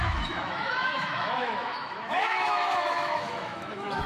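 Live sound of a basketball game in a school gym: the ball bouncing on the hardwood court and players and spectators calling out, with one louder voice about two seconds in.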